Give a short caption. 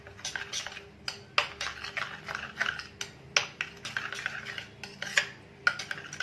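A steel spoon stirring in a small stainless-steel bowl, clinking and scraping against its sides in quick irregular strokes as it mixes flour into ghee.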